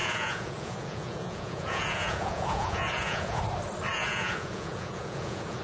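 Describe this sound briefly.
Crows cawing.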